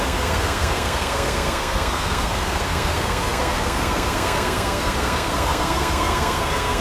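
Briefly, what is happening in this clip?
A loud, steady wash of noise from many video soundtracks playing at once and blending together, with no single sound standing out; a faint steady tone sits in the mix.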